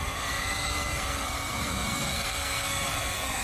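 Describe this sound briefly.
The twin electric motors and propellers of an Avios Albatross HU-16 RC flying boat whining steadily on landing approach, growing louder as the plane nears.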